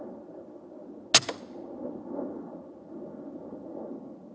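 A single air rifle shot about one and a half seconds in: one sharp crack with a short tail, over steady low background noise.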